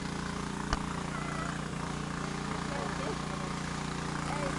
Roboty drogowe przed szkołą nr. 25
Gdańsk, Poland, 5 May 2015, 10:30